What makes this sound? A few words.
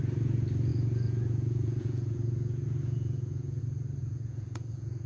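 vehicle engine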